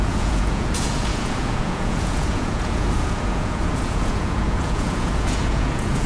5.18 기념공원 Grotto (interior)
A man-made grotto in a half circle shape (having a long curved wall)...this room is a memorial to those killed during the May uprising against military rule in 1980...all surfaces are hard, stone or bronze...this recording spans the time 2 separate groups visited the grotto and the quiet/empty periods surrounding those...
대한민국